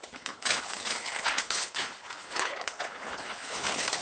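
A large sheet of flip-chart paper being lifted and turned over, rustling and crackling with many quick scratchy strokes.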